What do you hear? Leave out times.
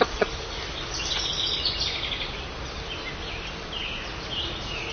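Domestic chickens clucking as they peck at grain.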